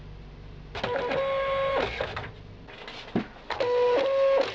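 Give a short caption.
Dot matrix impact printer printing on tractor-feed fanfold paper.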